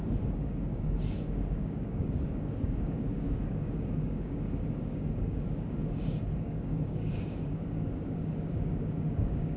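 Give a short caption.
Car interior road noise while driving at a steady speed: a constant low rumble of engine and tyres with a steady hum, and a few brief high hisses.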